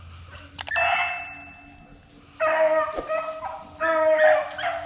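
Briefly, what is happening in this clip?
Beagles baying in repeated bursts of barks and bawls, on the scent trail of a rabbit they have just struck.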